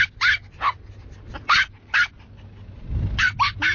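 Maltese dog barking repeatedly in short, sharp, high yaps, about eight barks with short pauses between them.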